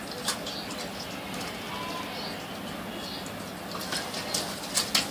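Pet parakeets bathing in a water bowl: wing flutters and water splashes, sharpest in a cluster about two-thirds of the way through, with a few short bird calls over a steady background hiss.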